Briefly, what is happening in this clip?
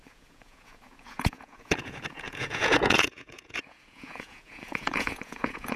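A small dog moving and poking about over dry sticks and loose rocks, heard very close up: irregular crackling of twigs, scrapes and sharp clicks.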